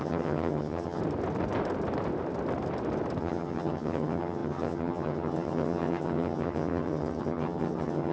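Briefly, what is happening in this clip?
Steady wind buffeting the microphone over the running motor of a small wooden river boat under way.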